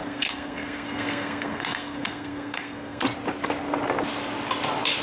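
Irregular light metallic clicks and clinks as a clutch basket with its plate pack and a white plastic gear are handled and seated on the open crankcase of a 200cc loader rickshaw engine. A steady low hum runs underneath.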